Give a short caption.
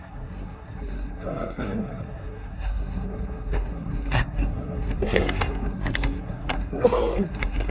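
Wind buffeting a bicycle's handlebar camera microphone as it rides, a low rumble with scattered rattles and clicks.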